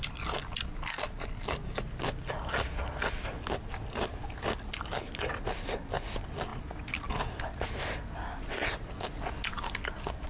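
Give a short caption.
A person eating at close range: irregular crisp crunches and mouth sounds of chewing fresh raw vegetables and spicy seafood salad.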